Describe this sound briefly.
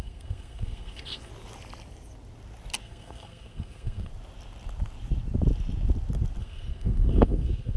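Outdoor wind buffeting the microphone.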